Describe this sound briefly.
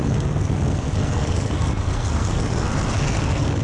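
Carbon-Z Cessna 150 RC model plane's electric motor and propeller running at a steady pitch in flight, over a heavy rush of wind on the microphone.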